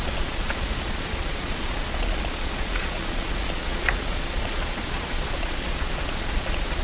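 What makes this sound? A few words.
computer mouse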